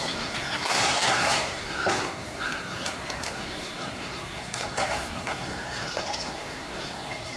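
A few sharp knocks, the loudest about half a second in, with scattered lighter clicks and a few short high chirps.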